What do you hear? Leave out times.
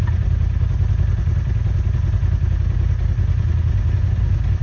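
Polaris RZR side-by-side engine idling steadily.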